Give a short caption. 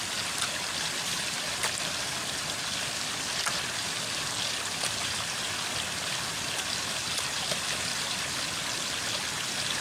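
Small forest stream with a little cascade running steadily. A few short, sharp clicks from handling food in a metal pan sound over it now and then.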